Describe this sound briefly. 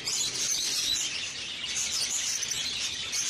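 Caged budgerigars chattering and warbling in a continuous high twitter, dipping briefly now and then.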